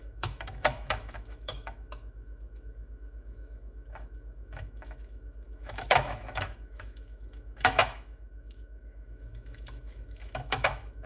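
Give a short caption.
Hand masher mashing boiled ripe plantains in a glass bowl.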